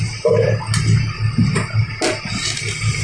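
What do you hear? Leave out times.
Samosas deep-frying in a steel kadhai of hot oil, a steady sizzle and bubble, with a steel slotted spoon clinking against the pan several times as the samosas are moved about.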